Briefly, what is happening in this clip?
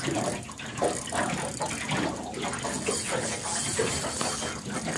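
Water sloshing and lapping against the side of a small boat, an irregular splashy wash.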